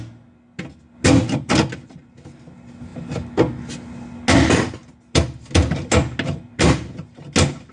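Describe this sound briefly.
Plastic light and control-panel housing in an Amana refrigerator's ceiling being pushed and knocked into place by hand: a string of sharp plastic clicks and knocks as its clips are pressed, with one not yet snapping in.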